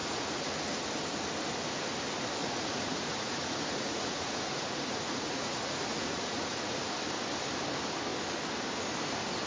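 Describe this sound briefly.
Steady rush of water from a small waterfall pouring into a pool, an even hiss that does not change.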